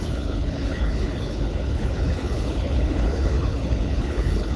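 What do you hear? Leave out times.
Freight train cars rolling past, a steady loud rumble of steel wheels on rail.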